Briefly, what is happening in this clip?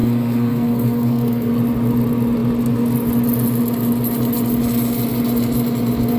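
Steady hum of a small electric motor, with a clear low tone.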